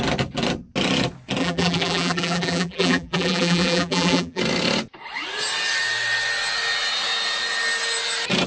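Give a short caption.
Cordless drill driving screws into a plywood wall panel in many short stop-start bursts.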